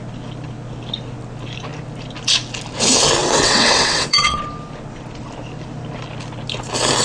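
A person slurping cold naengmyeon noodles and broth from a bowl: one long slurp about two and a half seconds in and a shorter one near the end. Between them comes a single sharp clink that rings briefly.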